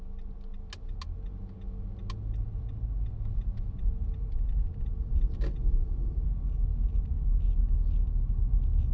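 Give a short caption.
A car driving, with a strong low rumble of road and engine noise.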